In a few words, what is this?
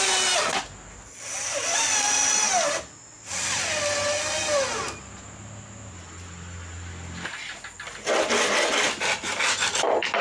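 small motor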